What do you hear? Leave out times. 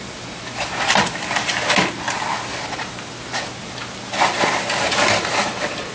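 Pet rats lapping and smacking at soft food on a plate.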